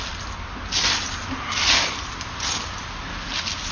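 A hand scattering seed and brushing loose garden soil: about five soft rustling swishes roughly a second apart, over a low steady rumble.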